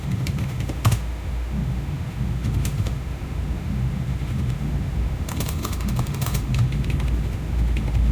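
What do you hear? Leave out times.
Computer keyboard typing: single keystrokes at irregular intervals.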